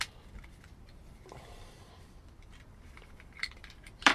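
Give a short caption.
A walkie-talkie's plastic casing and BNC socket being handled, giving a few sharp clicks and knocks of hard plastic and metal.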